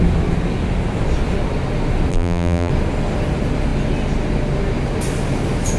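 Cabin noise inside a Mercedes-Benz O530 Citaro city bus: a steady low engine and running rumble, with a few light clicks or rattles about two and four and a half to five and a half seconds in.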